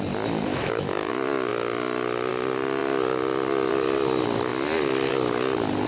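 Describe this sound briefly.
Kawasaki KLX dirt bike's 177cc stroker single-cylinder four-stroke engine revving up and down again and again as it is ridden hard, the pitch climbing through each pull and falling off between.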